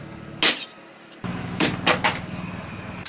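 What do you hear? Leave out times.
Hammer blows on saw-disc steel on an anvil, each strike with a bright metallic ring.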